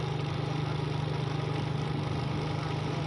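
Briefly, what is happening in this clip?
Motor vehicle engine running with a steady low drone while travelling along a freshly paved road.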